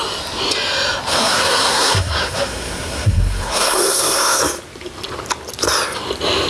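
Slurping of wide Korean glass noodles and hotpot broth: a run of slurps about a second long each.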